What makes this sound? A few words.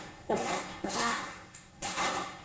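trowel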